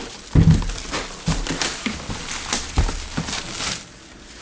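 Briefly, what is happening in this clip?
Handling of a metal briefcase-style trading-card box on a desk: scattered sharp clicks, knocks and dull thunks.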